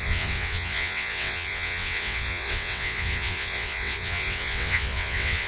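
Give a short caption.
Steady rush of a mountain stream's water falling and splashing.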